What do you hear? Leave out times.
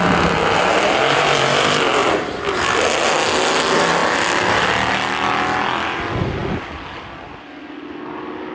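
High-performance cars racing at full throttle.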